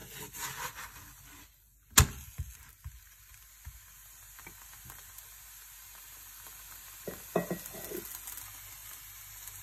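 Onion-and-green-chilli roti frying in an oiled nonstick pan: a steady faint sizzle with crackles, broken by a few sharp knocks, the loudest about two seconds in and a cluster around seven seconds in.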